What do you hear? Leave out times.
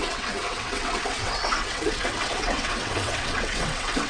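Steady rushing noise like running water, with a few faint, short, high bird chirps.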